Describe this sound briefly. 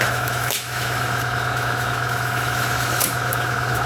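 Disposable glove being stretched and pulled on, with a few sharp snaps.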